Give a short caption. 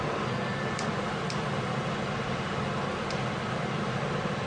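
Kitchen scissors snipping through cooked rice vermicelli noodles in a pot, a handful of short, sharp snips at irregular intervals over a steady low hum.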